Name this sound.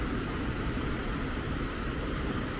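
ambient noise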